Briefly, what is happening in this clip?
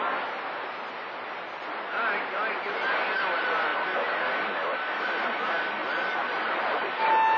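CB radio on channel 28 receiving distant skip: a steady static hiss with garbled, unintelligible voices of far-off stations, crossed by steady whistle tones from other carriers.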